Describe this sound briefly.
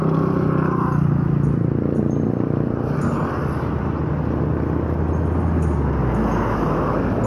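Road traffic heard from a moving bicycle: engines of passing cars and motorcycles running close by, over a steady rush of wind and road noise.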